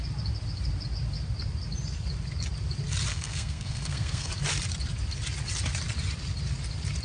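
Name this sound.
rustling branches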